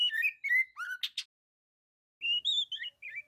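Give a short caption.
Juvenile white-rumped shama singing in four short bursts of quick, rising and falling whistled notes, with brief pauses between them.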